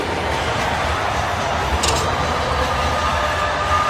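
Steady crowd noise filling a hockey arena, with one short sharp click about two seconds in.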